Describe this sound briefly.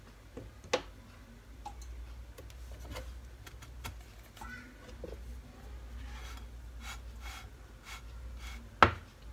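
Light clicks and knocks of a silicone spatula and a nonstick frying pan being handled on a glass-ceramic hob.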